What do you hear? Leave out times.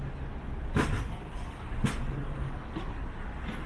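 A car drives past over a steady low street rumble.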